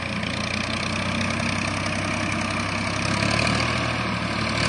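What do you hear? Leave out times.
Diesel tractor engine running steadily while pulling a trolley loaded with harvested wheat.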